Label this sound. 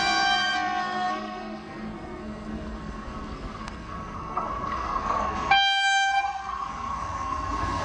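train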